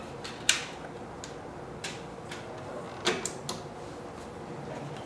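A handful of small plastic clicks and clacks from a disc being handled and set into a disc device. The loudest clack comes about three seconds in, with a couple of lighter clicks right after it.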